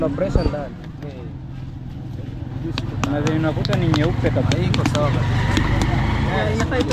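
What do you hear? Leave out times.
Knocks on a whole watermelon held up to the ear, a ripeness test by its sound, among background voices.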